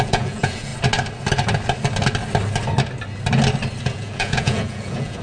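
Popcorn kernels popping in the hot kettle of a Royal Catering RCPS-16EB popcorn machine, irregular pops thinning out over a steady low hum from the running machine: the popping is dying down, the sign that the batch is almost done.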